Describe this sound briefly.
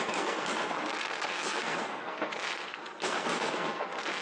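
Aerial fireworks barrage with dense, rapid bangs from many shells bursting overhead.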